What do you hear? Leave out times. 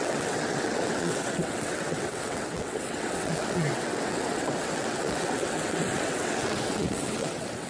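Steady rush of river whitewater over a shallow rapid, with water splashing around the kayak's bow.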